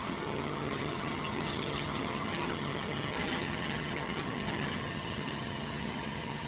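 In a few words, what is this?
excavator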